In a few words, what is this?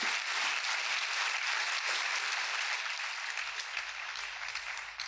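applause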